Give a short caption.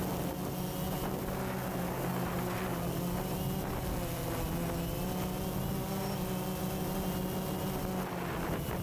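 DJI Phantom 2 quadcopter's motors and propellers buzzing in flight: a steady, pitched hum whose pitch drifts a little as the throttle changes, over a rush of wind.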